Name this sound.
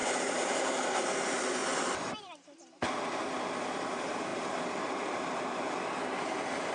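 balloon burner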